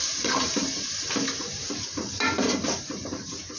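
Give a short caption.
A metal spoon stirring and scraping lentils against a steel cooking pot, with frying sizzle.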